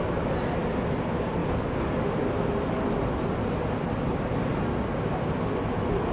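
A two-car Tatra T3SUCS tram set standing at a stop amid city street noise: a steady hum and rumble with a faint constant tone, and no distinct events.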